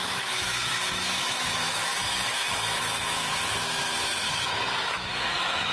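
Corded circular saw running at speed and cutting through an old weathered wooden board, a high motor whine over the rasp of the blade in the wood. About five seconds in the cut finishes and the whine starts to fall as the blade spins down.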